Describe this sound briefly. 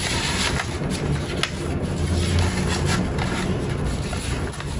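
Origami paper being handled and folded: faint, intermittent rustling and scraping of the sheet.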